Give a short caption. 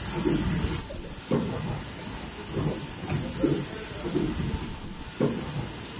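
N95 folding-mask production line running.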